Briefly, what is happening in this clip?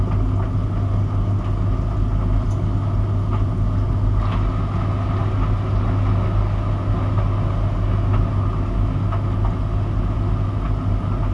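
Miele W 5873 WPS front-loading washing machine turning its laundry in a 40° cotton wash, over a steady low hum, with a Siemens iQ500 heat-pump tumble dryer running alongside.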